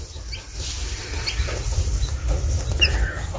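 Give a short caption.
Newly hatched Cheonggye (green-egg chicken) chicks peeping faintly in short, scattered high chirps under the brooding hen.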